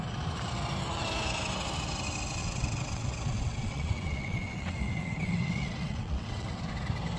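Battery-powered RC monster truck driving on asphalt: the faint whine of its electric motor, sliding up and down in pitch with the throttle, over a steady rush of tyre and outdoor noise.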